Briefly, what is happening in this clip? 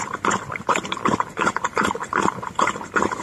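Irish setter feeding from a plastic tub.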